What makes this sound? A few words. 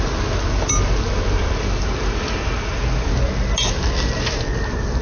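frying pan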